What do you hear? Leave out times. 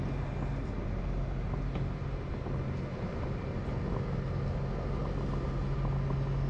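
City street traffic heard while moving along the road.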